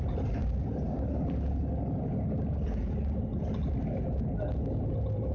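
Mercedes-Benz Citaro city bus heard from inside the passenger cabin while driving: a steady low rumble of engine and road noise.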